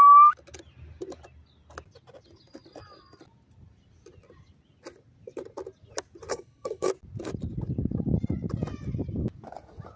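Skateboard hardware being worked on: scattered light clicks and knocks of a skate tool, trucks and wheels during a bearing and wheel change, with a low rough rumble for about two seconds past the middle. It opens with a brief, loud, high-pitched voice-like squeal.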